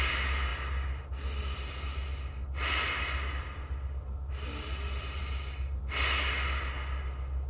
Sound effects > Human sounds and actions
HMNSnor-Blue Snowball Microphone Snoring, Breathing, Nose Nicholas Judy TDC
Blue-brand, Blue-Snowball, breath